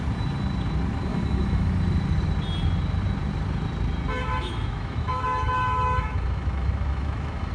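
Steady rumble of city street traffic, with a vehicle horn honking twice: a short toot about four seconds in and a longer honk of about a second just after.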